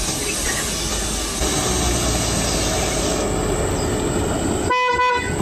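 Car driving with steady engine and road noise, then two short, loud blasts of its horn about four and a half seconds in, followed by a few knocks. The horn is sounded at something blocking the road.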